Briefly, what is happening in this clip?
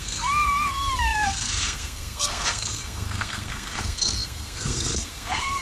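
Newborn kittens mewing.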